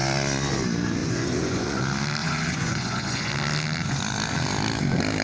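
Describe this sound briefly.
Dirt bike engines revving up and down as riders race round the motocross track.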